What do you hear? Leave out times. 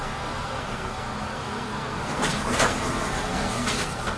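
Otis traction elevator car running with a steady low hum.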